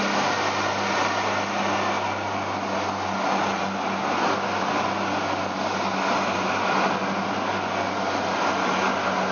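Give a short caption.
Irish Rail 22000 class diesel multiple unit running into the station.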